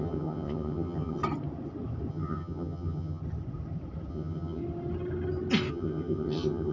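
Car driving along a road: a steady low engine and road rumble. A few sharp clicks come through, the loudest about five and a half seconds in, and a steady whine joins about four and a half seconds in.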